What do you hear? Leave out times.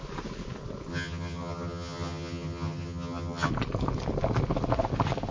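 A wooden stick stirring and beating dhido, a thick flour-and-water porridge, in a pot over a wood fire: irregular scraping, squelching and knocking strokes against the pot as the mix stiffens.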